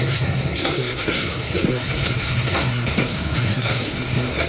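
A perforated metal skimmer spoon stirring and scraping peas, onions and spices in an open pressure cooker, the metal clicking against the pot in irregular strokes over a light sizzle of the frying.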